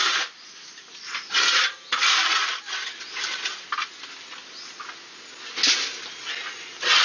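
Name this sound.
shovel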